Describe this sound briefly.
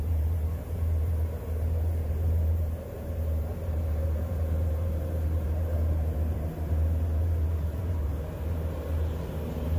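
Steady low hum and rumble of welding equipment running while a TIG torch welds around a pipe joint.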